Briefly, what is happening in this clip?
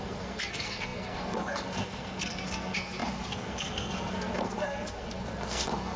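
A hard-court tennis rally.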